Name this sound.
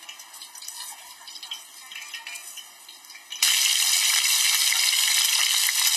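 frying fish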